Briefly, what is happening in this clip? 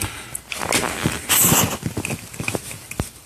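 A puppy chewing and biting a plastic ballpoint pen.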